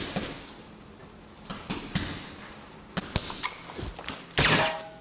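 Punches and arm swings in a fight scene: a series of sharp thumps and quick swishes, some close together in groups of two or three, with one loudest, longer impact near the end.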